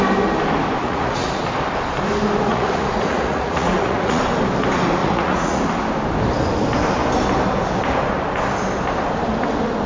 In an abbey in Caen, Normandy, people visiting and walking, recorded with Zoom H6